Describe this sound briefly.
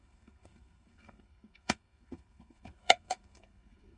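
Loose rock and gravel shifting and knocking against rock: sparse, sharp clicks and knocks with quiet between.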